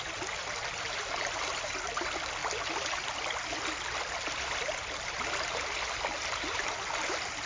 Oud-Heverlee, Belgium - The Nethen river
The Nethen river flowing quietly in a small and bucolic landscape. The funny fact is that this recording is made on the linguistic border, north speaking dutch, south speaking french.
29 March